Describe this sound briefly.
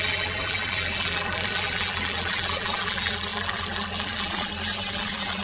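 Tractor engine running at a steady speed, powering a tractor-mounted KIRPY asparagus harvester, with an even, unchanging note and no revving.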